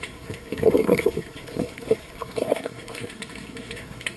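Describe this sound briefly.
Underwater recording: sparse crackling clicks throughout.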